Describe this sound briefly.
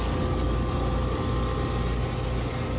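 Trane outdoor heat pump condensers running, a steady low hum with fan whoosh.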